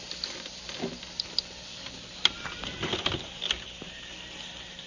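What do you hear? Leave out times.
Light clicks and rustling of hands working motorcycle wiring and plastic connectors.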